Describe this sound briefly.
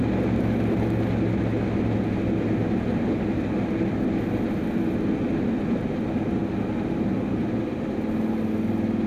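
Turbocharged Chevrolet Silverado pickup with a full exhaust, heard from inside the cab. It idles.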